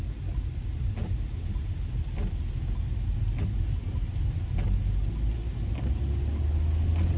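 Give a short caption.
Steady low road and tyre rumble heard from inside a car driving on a wet freeway in heavy rain, with raindrops striking the windshield in irregular light ticks.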